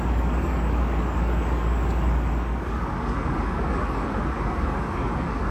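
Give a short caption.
Steady roar of an Airbus A330's cabin in flight, engine and airflow noise with a deep rumble underneath.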